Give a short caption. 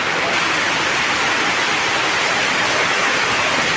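Heavy rain pouring down steadily, running off tarpaulin canopies and splashing onto flooded ground.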